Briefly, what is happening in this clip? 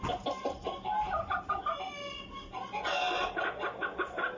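A flock of chickens calling.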